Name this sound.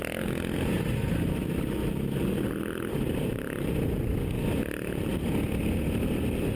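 motorcycle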